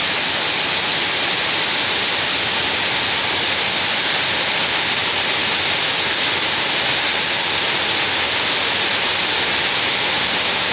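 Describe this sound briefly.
Steady, heavy rain making a constant loud hiss, growing gradually louder.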